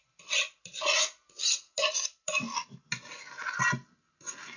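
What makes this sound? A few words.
utensil scraping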